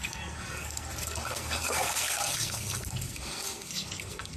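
Shallow pond water splashing and trickling as a hand moves through it, with the loudest swish about two seconds in.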